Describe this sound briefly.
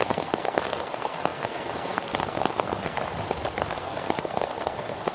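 Steady rain falling, a continuous hiss thick with the fine ticks of individual drops, unchanging throughout.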